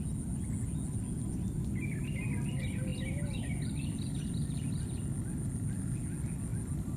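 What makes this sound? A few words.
outdoor ambience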